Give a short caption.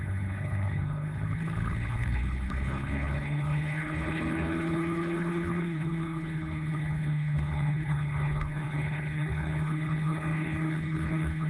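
Race motorcycle engine at full racing pace, recorded on board the bike.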